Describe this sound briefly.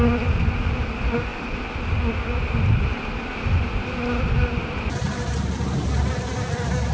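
A honey bee colony buzzing steadily, with many bees in the air around a tree limb that has been pried open to expose the comb.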